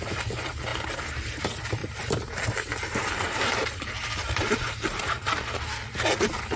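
A 260 latex modelling balloon rubbing and squeaking as it is twisted into bubbles with cloth gloves, in a string of short squeaks and rubs, a few of them louder about four and a half and six and a half seconds in.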